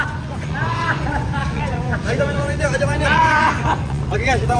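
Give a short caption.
Sounds of an outdoor futsal game: players calling out and a few sharp ball kicks over a steady low rumble.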